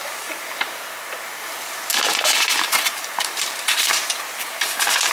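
Plastic sleeve of an MRE flameless ration heater crinkling and rustling as it is pulled open by hand, starting about one and a half seconds in and growing busier toward the end; before that only a couple of faint clicks.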